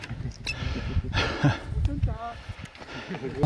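Brief snatches of voices among short scraping and rustling noises, over an irregular low rumble on the microphone.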